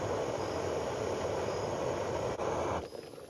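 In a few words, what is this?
camp stove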